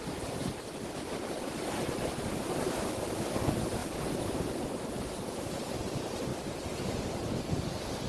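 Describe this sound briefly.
Sea surf breaking and washing over shoreline rocks, a steady rush that swells and eases gently, with wind buffeting the microphone.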